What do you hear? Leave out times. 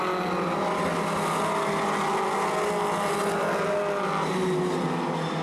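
Several four-cylinder pro-stock race cars running laps, their engines overlapping and rising and falling in pitch as they accelerate, lift and pass.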